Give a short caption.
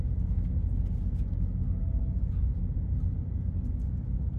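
Steady low rumble of a ship's machinery, with a faint steady hum above it and a few small clicks.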